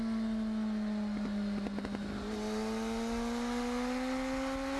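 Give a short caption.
Yamaha R1 sport bike's inline-four engine through a Shark aftermarket exhaust, heard from the rider's seat while riding. The engine note climbs as it accelerates and falls back several times.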